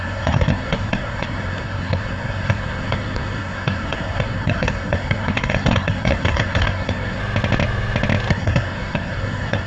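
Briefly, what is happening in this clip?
A LaCie 500 GB 3.5-inch external hard disk copying a large batch of data: its heads seek in irregular sharp clicks, some single, some in dense crackling runs like firecrackers. Under the clicks is a steady hum with a faint high tone.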